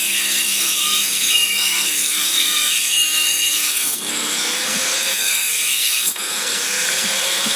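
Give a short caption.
Handheld angle grinder with a cutting disc cutting through a metal plate: a continuous high grinding screech over the motor's whine.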